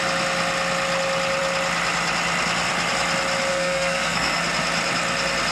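Crawler bulldozer's diesel engine running steadily, with a constant high tone over the engine noise.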